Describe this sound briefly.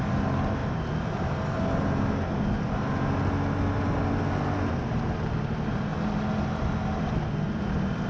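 Snowmobile engine running steadily while underway, heard from the rider's seat.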